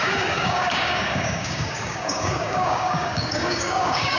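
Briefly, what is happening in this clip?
Youth basketball game in a large gym: a ball dribbling on a hardwood court amid players' and spectators' shouts, echoing in the hall.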